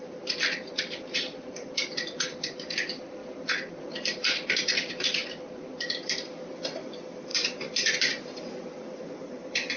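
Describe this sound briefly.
Typing on a custom AEK64 mechanical keyboard with vintage white damped Alps switches in a stainless steel plate: quick runs of keystroke clacks with short pauses between words.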